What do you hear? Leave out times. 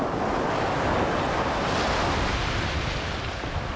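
Ocean waves washing over a flat reef shelf, foamy water sheeting across the rocks and rising and falling in surges, with wind buffeting the microphone.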